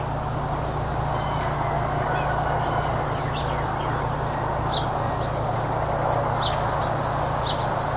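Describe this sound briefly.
Outdoor ambience: a steady high insect drone throughout, with scattered short bird chirps and a low steady hum underneath.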